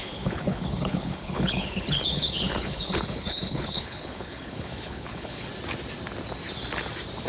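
Footsteps walking along a forest trail, with birds singing; a bird's rapid trill of repeated high notes runs from about two to four seconds in.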